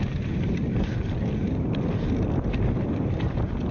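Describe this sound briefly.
Mountain bike descending a dirt forest trail: steady wind rush on the microphone with tyre rumble, and scattered knocks and rattles from the bike over bumps.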